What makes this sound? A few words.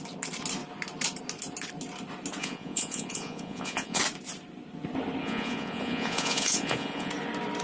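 cordless driver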